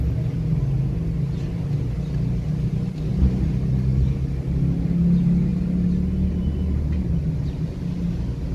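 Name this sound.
engine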